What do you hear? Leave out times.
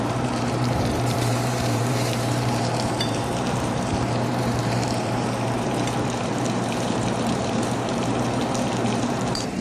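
Banana halves frying in butter in a nonstick frying pan: a steady sizzle, with a low steady hum beneath.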